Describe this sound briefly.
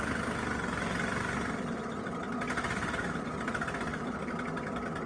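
Briggs & Stratton riding-mower engine converted to a uniflow steam engine, running steadily on high-pressure live steam with a fast, even beat.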